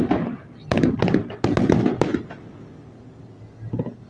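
Fireworks going off: sharp bangs and crackling reports, with a quick run of bangs between about one and two and a half seconds in. After that it goes quieter, with a faint pop near the end.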